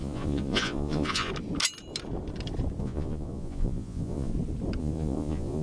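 A JP SCR-11 AR-style rifle in .224 Valkyrie being handled and single-loaded: a few sharp metallic clicks and clacks of the action in the first two seconds, one with a brief ring. Under them runs a steady low rumble of wind on the microphone.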